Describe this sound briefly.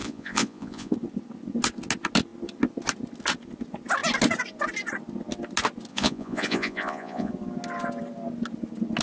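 A chef's knife cutting onions on a wooden cutting board: irregular sharp knocks of the blade meeting the board, with some rustling of onion skin.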